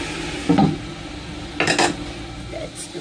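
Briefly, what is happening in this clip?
Vegetables stir-frying in a stainless steel wok: a steady sizzle with frequent scrapes and taps of a metal spatula against the pan.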